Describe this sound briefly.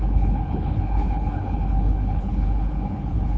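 Inside the cabin of a C151B metro train running between stations: a steady rumble of wheels on track under the whine of its IGBT-VVVF traction motors.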